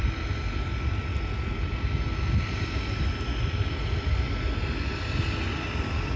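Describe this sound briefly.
Turboprop engine of a de Havilland floatplane running steadily at low taxiing power, a steady rumble with a thin, even whine on top.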